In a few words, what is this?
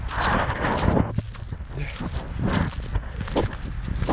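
footsteps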